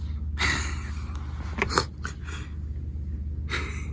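Three short breathy puffs close to the microphone, the middle one ending in a sharp click, over a steady low hum.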